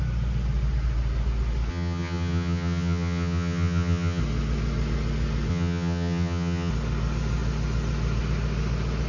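Ford 5.4L 3-valve Triton V8 idling steadily. The tick is gone now that a loose spark plug has been reseated and torqued down.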